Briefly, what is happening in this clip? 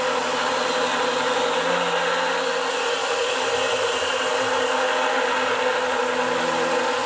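Converted PM25MV CNC milling machine facing an aluminum block with a Tormach 38 mm (1.5-inch) four-flute face mill turning at 2500 RPM: a steady whirring cutting noise with a constant hum. Lower tones come and go as the cutter moves across the part.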